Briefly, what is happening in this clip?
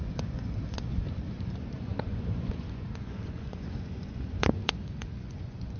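Log campfire burning.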